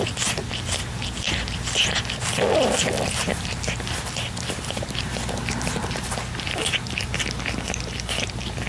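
Fingers scratching a short-haired Persian cat's chin and cheek fur close to the microphone: a run of soft crackles and clicks, with one sharp click about one and a half seconds in.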